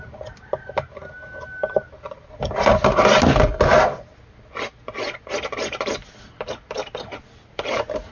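Hands rubbing and sliding a molded carbon-fibre-pattern plastic holster shell and mounting plate while a pencil scratches layout marks on its surface. The loudest rubbing comes about two and a half to four seconds in, followed by short, broken scrapes.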